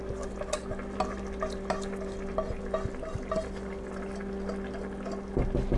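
A silicone spatula scrapes thick cream sauce out of a saucepan and stirs it into a skillet of tortellini, with many small irregular scrapes and taps against the pans. A few louder knocks come near the end, over a steady low hum.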